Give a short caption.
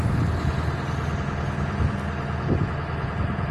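Steady low engine hum.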